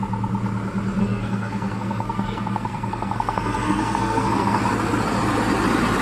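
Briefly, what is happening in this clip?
Diesel trucks rolling slowly past in a convoy over a steady low hum.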